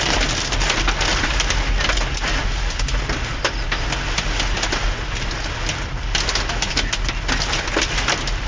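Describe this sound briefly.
Hail and heavy rain drumming hard and without let-up on a car's roof and windshield, heard from inside the cabin as a dense clatter of countless small hits.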